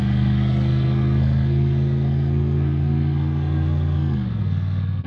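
Service truck's engine running straight-piped, its muffler cut off, with a steady exhaust drone. The note drops in pitch about four and a half seconds in, then breaks off suddenly and a new steady note takes over.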